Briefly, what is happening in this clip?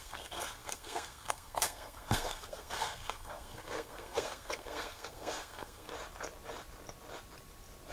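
Close-miked eating: irregular crisp crunching and chewing of snack cookies and a rolled wafer stick soaked in strawberry milk and shaved ice, with wet mouth sounds between bites.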